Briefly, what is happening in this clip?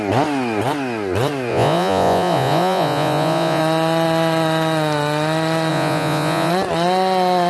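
Two-stroke chainsaw running at full throttle while noodling a log along the grain. Its pitch drops each time the chain digs in and rises again as the saw comes free, and it holds steady through the longer cuts. This is a test run of the carburetor just after a slight low-jet adjustment.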